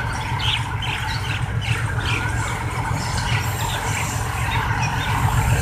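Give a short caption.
Low rumble of an approaching HBU20 diesel locomotive, growing slowly louder.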